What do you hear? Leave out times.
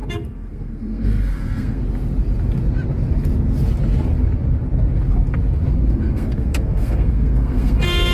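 Vehicle engines running steadily.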